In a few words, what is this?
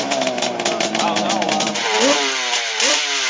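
ATV engine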